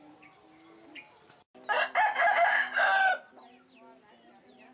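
A rooster crowing once, loudly, starting about two seconds in and lasting about a second and a half.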